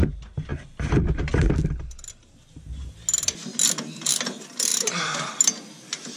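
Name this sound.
ratchet wrench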